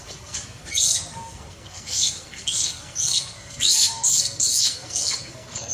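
A baby macaque crying in a run of about ten short, shrill squeals over some five seconds, with fainter rising calls underneath.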